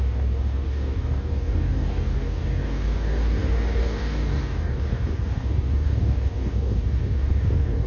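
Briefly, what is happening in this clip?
Jeep Rubicon driving slowly along a snow-packed trail, heard from outside next to the front tyre.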